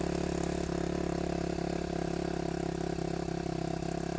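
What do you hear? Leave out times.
Suzuki RM-Z250 four-stroke single-cylinder motocross engine with a Pro Circuit exhaust being kick-started. There are a couple of kicks.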